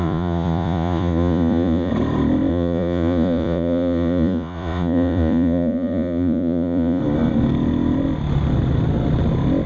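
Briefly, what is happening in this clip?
ATV engine heard from on board while riding a muddy trail, revving up and down with the throttle.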